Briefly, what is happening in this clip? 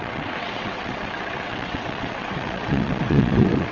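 Maxxi Bimo Xtreme 2.0 rice combine harvester's engine running steadily as the machine is driven down off a truck and away, with irregular low rumbles that come and go several times.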